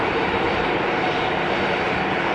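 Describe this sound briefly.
Boeing 737-800 airliner's CFM56 turbofan engines running at a steady, low thrust as the jet rolls along the runway.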